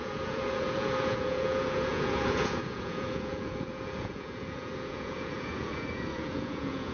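Amtrak Pacific Surfliner passenger train passing close by, with its Siemens SC-44 Charger diesel locomotive pushing at the rear and going past about three and a half seconds in. There is a brief sharp burst of noise about two and a half seconds in, and a falling tone as the locomotive moves away.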